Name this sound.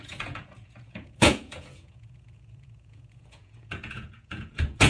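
nail gun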